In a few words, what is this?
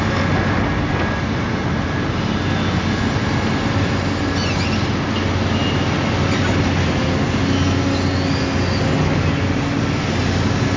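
construction machinery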